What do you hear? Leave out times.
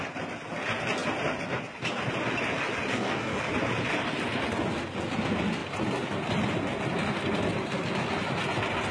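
Wrecked front-loading washing machine clattering and rattling continuously, its torn-loose drum and broken parts still going against the concrete after a spin cycle with a large stone inside burst the cabinet apart.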